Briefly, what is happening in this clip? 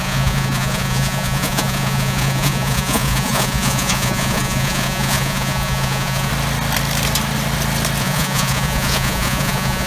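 Grillo Climber 9.22 ride-on brush mower running steadily at working speed as it cuts through tall weeds, its engine giving an even, unchanging hum. A few sharp clicks sound over it.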